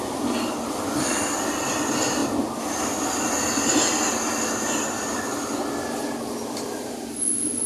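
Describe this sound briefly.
Running noise heard from inside a moving vehicle's cabin.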